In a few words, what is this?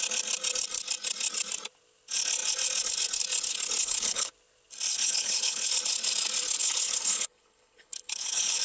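wood lathe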